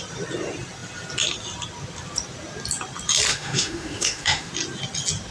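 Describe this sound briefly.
Metal spoon scraping and clicking against a small bowl as herbal powders are stirred with tea water into a paste: faint, irregular taps and short scrapes.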